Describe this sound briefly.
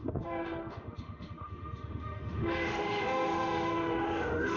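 Canadian Pacific freight locomotives blowing a multi-note air horn over the rumble of the train.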